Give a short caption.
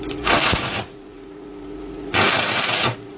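Stick (arc) welder striking short arcs on a small steel part.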